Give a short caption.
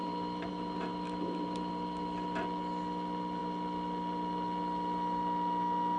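Tube radio's speaker playing a steady high test tone.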